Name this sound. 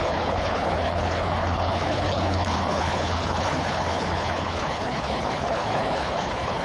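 traffic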